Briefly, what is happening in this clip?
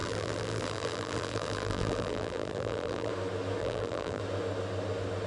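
Electric blender motor running steadily, blending milk and frozen cherries.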